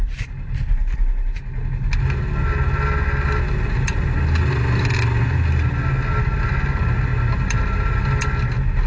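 Off-road vehicle engine running at low speed while crawling over a rough dirt trail, a steady low rumble with a faint whine, broken by occasional sharp clicks and knocks.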